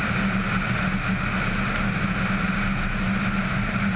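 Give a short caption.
A VW Tiguan driving along a road, heard from a camera mounted outside on the car: steady wind rush over the microphone mixed with engine and tyre noise.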